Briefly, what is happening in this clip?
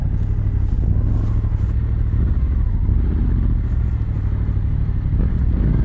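Yamaha MT-07's parallel-twin engine running through an SP Tadao Power Box full exhaust while riding at low speed, its pitch rising and falling as it accelerates and eases off.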